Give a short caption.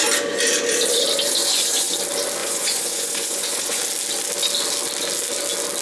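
Commercial gas wok burner running with a steady roar and hiss, while a metal ladle clinks and scrapes against a carbon-steel wok.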